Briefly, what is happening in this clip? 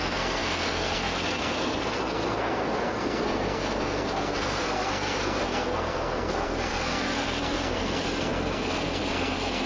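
Fishing vessel's engine and deck machinery running steadily, a loud continuous hum and rush with no breaks.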